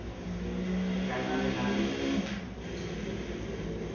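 A motor vehicle's engine that swells for about two seconds in the middle and then fades, over a steady low hum.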